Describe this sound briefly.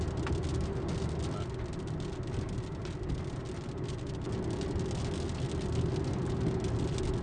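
Car cabin noise while driving: steady engine and tyre hum.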